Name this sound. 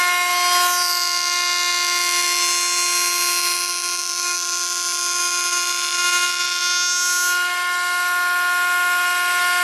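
woodworking machine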